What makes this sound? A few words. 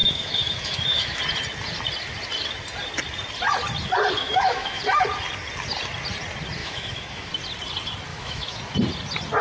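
dog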